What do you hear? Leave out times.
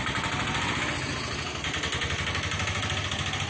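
Small engines idling with a rapid, steady putter.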